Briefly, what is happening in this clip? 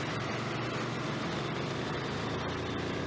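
Yamaha underbone motorcycle's single-cylinder engine running on the move.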